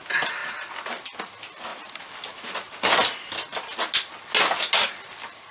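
Cardboard shipping box being opened by hand: flaps lifted and cardboard scraping and rustling, with a few sharper scrapes about two and a half and four and a half seconds in.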